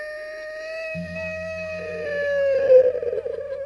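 A monk's singing voice holds one long high note of an Isan sung sermon (thet lae) into a microphone, sagging slightly in pitch near the end. A low steady drone joins about a second in.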